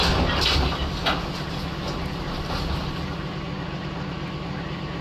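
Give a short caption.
Stockholm metro train heard from inside the car as it pulls away.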